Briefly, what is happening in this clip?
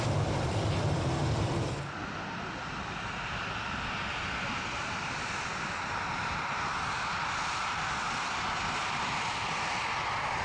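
Airbus A340 jet engines rumbling low as the four-engined airliner taxis.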